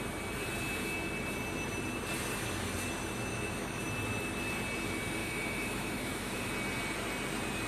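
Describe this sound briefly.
Oxy-fuel cutting torch hissing steadily as it cuts through the sheet-steel fender panel of a bus.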